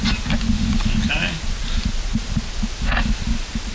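Handling noise from the camera being moved and repositioned: a low rumbling with scattered knocks and rubs, the loudest knock about three seconds in.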